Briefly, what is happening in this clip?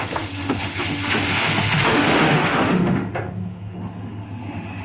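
Cat 375 L hydraulic excavator's diesel engine running steadily while two bucketloads of broken rock are dumped into a steel haul-truck bed.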